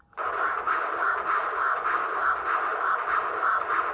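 Continuous wave Doppler audio from an ultrasound machine's speaker: the whooshing sound of blood flow in the heart, pulsing with each heartbeat. It starts about a third of a second in.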